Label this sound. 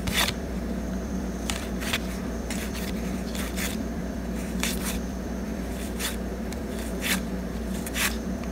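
trading cards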